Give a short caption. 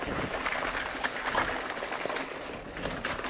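Mountain bike rolling fast downhill on a dirt and loose-gravel trail: steady tyre noise over stones and wind rush, dotted with clicks and rattles.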